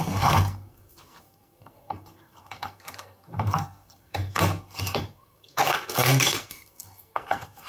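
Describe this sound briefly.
Irregular clicks, knocks and short rattles of hands seating a CPU cooler on a computer motherboard and handling its fan cable.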